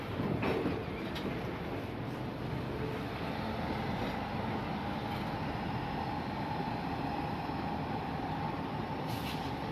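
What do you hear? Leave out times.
Passenger coach wheels running over rail joints and yard points.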